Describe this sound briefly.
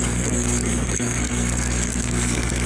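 Stick welding with a 5/32 Lincoln Excalibur 7018 low-hydrogen rod at about 188 amps: the arc burns with a steady, unbroken crackle as the cap is run around the pipe, over a steady low hum.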